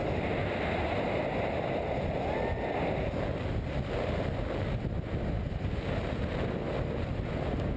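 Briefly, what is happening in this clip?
Wind rushing over an action camera's microphone during a tandem paraglider flight.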